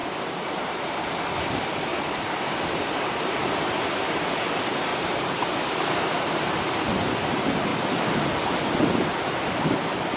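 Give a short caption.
Ocean surf breaking and washing over a rocky shoreline.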